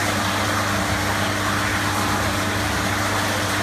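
Steady electrical hum over an even hiss, unchanging throughout, from equipment running in the room.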